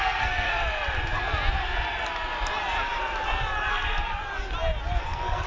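Field sound of an amateur football match: several voices calling and shouting over one another, with a steady low wind rumble on the microphone.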